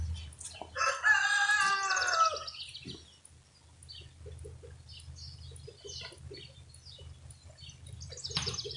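A rooster crowing once, a single long call starting about a second in, over a quiet background.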